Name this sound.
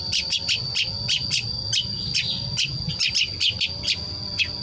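shrike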